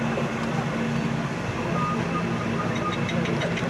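Forklift engine running steadily. About three seconds in comes a quick run of sharp metallic taps as barrier hardware is struck.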